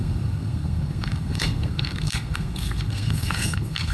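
A paper sticker being laid onto an album page and pressed flat by hand: two sharp clicks less than a second apart, then a soft rustle of paper as it is smoothed down.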